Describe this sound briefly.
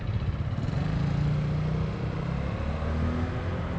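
Small motor scooter engine running close by, its pitch rising and falling as it is revved and eased off.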